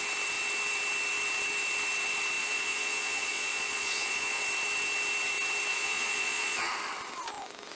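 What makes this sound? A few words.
vacuum motor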